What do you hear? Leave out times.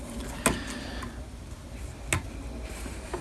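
Scattered light clicks and taps at uneven intervals: circlip pliers and a circlip knocking against a bearing and its aluminium housing as the circlip is worked into its groove.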